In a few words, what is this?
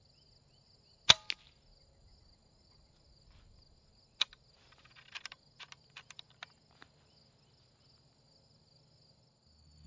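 air rifle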